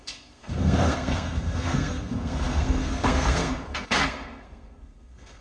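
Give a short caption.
Heavy metal powder cans being handled against steel in the magazine.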